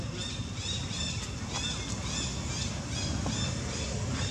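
A rapid series of short, high-pitched squeaky calls, about three a second, over a steady low rumble.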